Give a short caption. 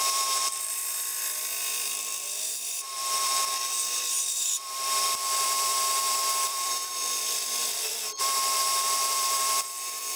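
Benchtop belt sander running with a steady high whine over the hiss of the moving belt.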